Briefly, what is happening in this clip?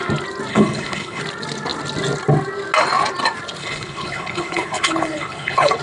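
Washing up at a kitchen sink: tap water running into a metal pot, with plates and pots knocking together in a few sharp clanks.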